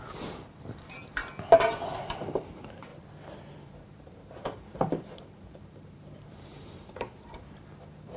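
Hand tools and wood being handled on a workbench: scattered clinks of metal and light knocks, busiest about two seconds in, then single knocks around the middle.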